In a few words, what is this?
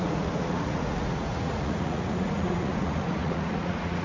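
traffic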